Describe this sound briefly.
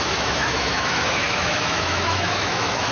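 Steady rushing hiss at an even level, with faint background chatter of people.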